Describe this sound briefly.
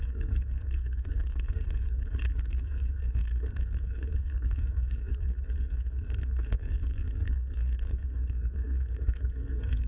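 Steady low rumble of wind and tyre noise on an action camera's microphone while riding a mountain bike on a forest trail.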